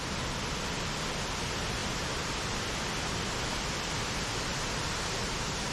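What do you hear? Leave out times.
Coulonge Falls and its rapids rushing.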